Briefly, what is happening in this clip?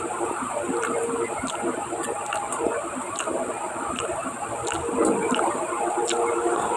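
Eating sounds of someone chewing rice and curry eaten by hand.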